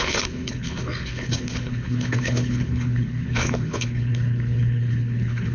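Tape measure and pencil being handled on a wooden board: a few small clicks and scrapes, the sharpest about two seconds in, over a steady low hum.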